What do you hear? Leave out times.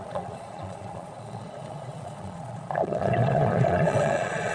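Scuba diver's regulator exhaust.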